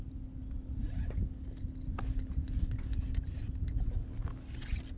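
Rustling, scraping and light knocks of fishing tackle being handled on a bass boat's deck, with brief rustles about a second in and near the end. Under it runs a steady low hum and a wind rumble on the microphone.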